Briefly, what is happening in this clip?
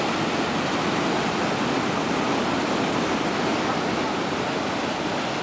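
Steady rushing of a wide stretch of whitewater rapids below a dam, floodwater churning over rocks in one continuous, even noise.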